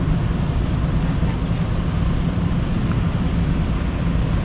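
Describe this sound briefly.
Street ambience.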